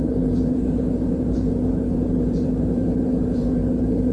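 A steady low hum, with a faint soft tick about once a second.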